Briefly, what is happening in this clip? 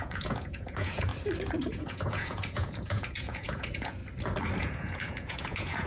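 Two-month-old Boston terrier puppy eating kibble from a bowl: a continuous run of small, irregular clicks and crunches from chewing and from food against the bowl.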